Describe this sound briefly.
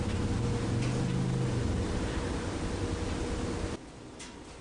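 Steady low drone of an engine running outdoors, which the sculptor guesses is a neighbour's snowblower.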